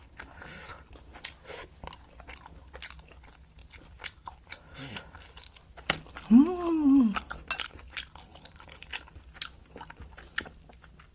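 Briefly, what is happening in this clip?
Close-miked chewing and crunching of spicy napa cabbage kimchi and rice, with many small crackles and clicks, including chopsticks against a ceramic rice bowl.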